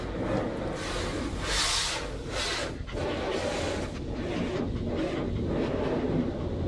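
Automatic car wash working over the car, heard from inside the cabin: a steady low rumble with washes of hissing spray, loudest about two seconds in.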